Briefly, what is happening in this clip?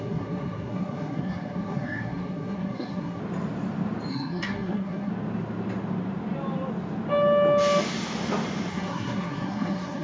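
Kobe Electric Railway 1100 series train standing at a platform, its equipment giving a steady low hum.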